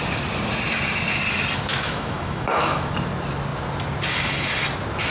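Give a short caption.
Aerosol spray paint can hissing as paint is sprayed onto the water surface, in three bursts.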